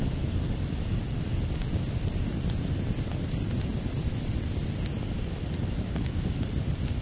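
Wood campfire burning with a few sharp crackles over a steady low rushing, while grasshoppers in the surrounding field keep up a high, continuous stridulating buzz that swells about half a second in, drops away around the middle, and returns briefly near the end.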